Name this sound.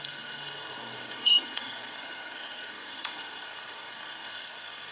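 FPV goggles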